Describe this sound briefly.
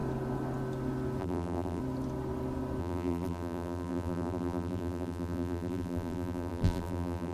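Bow-mounted electric trolling motor running with a steady hum, holding the boat in place.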